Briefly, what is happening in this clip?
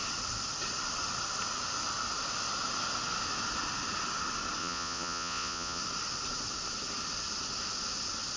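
Steady hiss, even throughout, with a low rough rumble beneath it.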